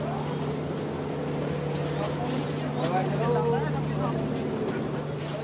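Busy market street: a steady low engine hum runs on and then cuts off suddenly just before the end, among the chatter of passing people's voices and small clicks and knocks of street traffic.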